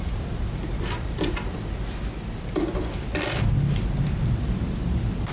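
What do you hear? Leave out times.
Small plastic Lego pieces being handled: irregular clicks, taps and brief rustles as bricks are picked up and pressed together.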